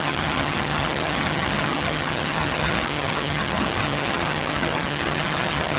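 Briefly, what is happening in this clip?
Steady rush of a shallow mountain creek running over rocks and small cascades.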